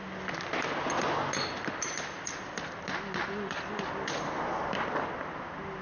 Pavia, Via G da Ferrara, Italy - men at work on the pebbles street pavement
Street pavement downtown in Pavia are made of river pebbles. Three workers here are building the pavement: one selects the best rounded stones fron a pile, puts them on a barrow and unloads on the ground, the other two gently dab the pebbles on the soil with small hammers and level them to the ground. The gentle sound created by this rhyhtmic work gives an idea of the patience required